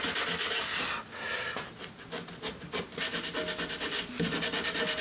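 Sandpaper rubbed by hand over carved wood, quick back-and-forth strokes at first, then slower, uneven strokes.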